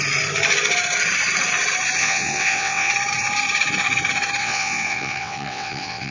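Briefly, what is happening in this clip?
Kubota farm tractor running under load, its diesel engine droning steadily as a rear-mounted slasher cuts rice straw in a harvested paddy.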